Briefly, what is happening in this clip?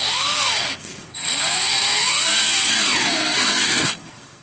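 Power drill boring a pilot hole in the kayak's hull, in two bursts with the motor's pitch rising and falling as it speeds up and slows down. It stops abruptly, and a short click follows.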